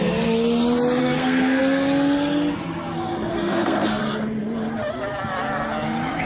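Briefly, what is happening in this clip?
Drift car engines revving hard, their pitch climbing and dropping back again and again, with tyres squealing and scrubbing as the cars slide sideways through the corners.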